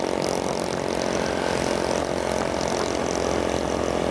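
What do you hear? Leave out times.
Small motor scooter's engine running steadily at cruising speed, heard from the rider's seat, with wind rushing over the microphone.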